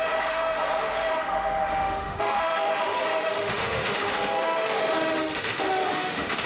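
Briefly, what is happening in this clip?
A CSX diesel freight locomotive's air horn sounds a series of long blasts as the train approaches a grade crossing.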